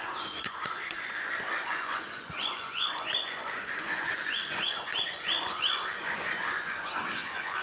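A dense spring mating chorus of frogs, many croaking calls overlapping without a break, with short runs of quick, higher rising calls about three seconds in and again around the middle. A few sharp clicks cut through.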